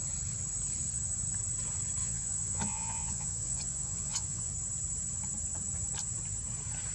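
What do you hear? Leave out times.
Steady high-pitched drone of an insect chorus, with a constant low rumble underneath.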